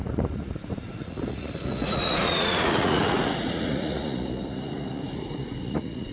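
A MiG-29 fighter's jet engines running with a high turbine whine as the jet rolls along the runway. The sound swells to its loudest about two seconds in, the whine dropping in pitch as the jet goes by, then settles to a lower, steadier whine.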